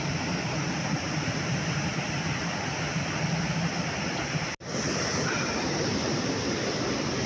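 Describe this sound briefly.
A stream rushing loudly and steadily.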